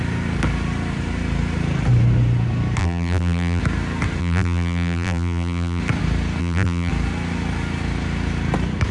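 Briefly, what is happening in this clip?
Basketballs bouncing on an outdoor hard court.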